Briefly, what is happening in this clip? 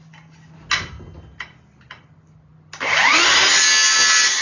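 Pine boards knocked and set down on a stack, a string of separate wooden thunks.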